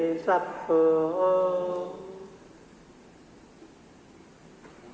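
A voice chanting scripture in Southern Min (Taiwanese Hokkien), drawn-out syllables on held pitches, stopping about two and a half seconds in; after that only low room noise.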